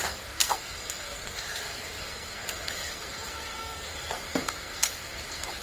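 A metal spatula clinking and scraping against a metal wok: a handful of sharp clinks, two early on and two about four and a half seconds in, over a steady low hum.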